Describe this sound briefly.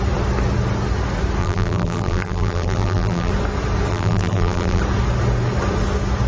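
Steady drone of a ship's engine-room machinery.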